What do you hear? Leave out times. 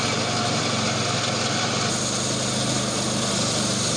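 Homemade bandsaw mill driven by an 8 hp single-cylinder gasoline engine, running steadily while its band blade is pushed through a log.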